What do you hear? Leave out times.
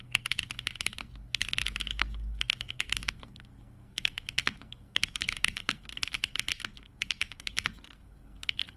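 Kafka TKL mechanical keyboard in its O-ring mount, typed on fast.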